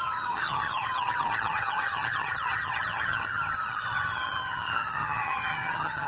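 Several police sirens from a motorcycle escort sounding at once: a fast yelp of quick repeated sweeps overlapping slower wails that fall and rise over several seconds.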